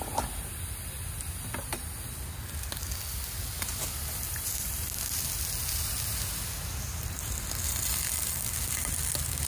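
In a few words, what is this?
sizzling food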